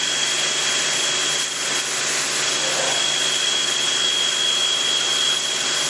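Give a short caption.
A 46 mm drill on a heavy CNC drilling machine roughing a hole through a stack of SA-516-70 steel baffle plates at 1500 rpm and 6 inches a minute, with coolant spraying: a steady loud hiss with a constant high whine over it.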